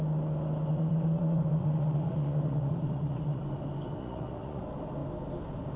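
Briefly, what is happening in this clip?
MAN NG 313 articulated city bus with ZF automatic gearbox driving along: a steady, even drone from the engine and driveline, with light rattles.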